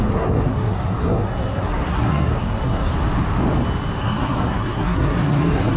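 Steady wind rumble on the camera microphone from riding along a street, with road and traffic noise underneath.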